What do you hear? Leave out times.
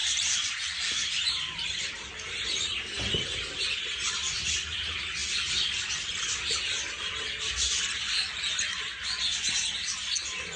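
Budgerigars chattering and chirping without pause, a dense mix of short high twitters and calls.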